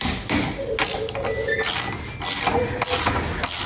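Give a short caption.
Socket ratchet wrench clicking in quick runs of strokes, with short pauses between runs, as bolts on a motorcycle's front fork leg and wheel are tightened.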